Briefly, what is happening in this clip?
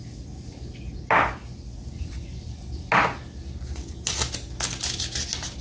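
A few sharp knocks from handling small metal kit parts on a desk.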